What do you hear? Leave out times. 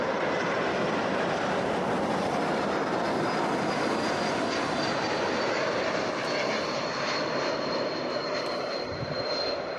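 Airbus A220-300's Pratt & Whitney PW1500G geared turbofan engines on final approach.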